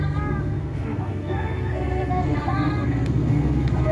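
Several people talking at once over a steady low rumble of road traffic.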